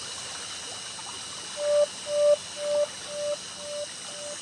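About six short notes at one pitch, evenly spaced about half a second apart and growing fainter, starting a couple of seconds in, over a faint steady hiss.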